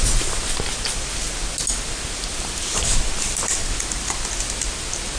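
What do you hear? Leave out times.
Irregular, scattered clicks of a computer keyboard and mouse.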